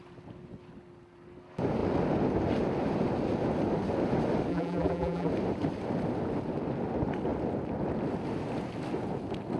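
A motorboat engine humming steadily at a distance with light wind, then from about a second in much louder wind buffeting the microphone over the boat's engine and wash as it runs in close. The sound cuts off abruptly near the end.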